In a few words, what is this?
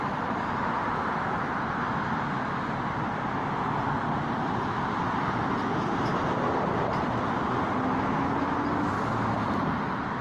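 traffic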